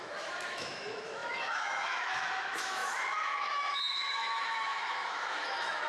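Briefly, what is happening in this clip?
Volleyball rally in an echoing gym: sharp slaps of the ball being served and hit, over continuous chatter and calls from players and spectators.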